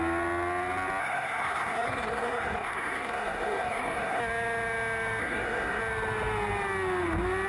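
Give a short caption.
Race superbike's engine at racing speed, heard from the onboard camera, held at a high steady pitch for long stretches.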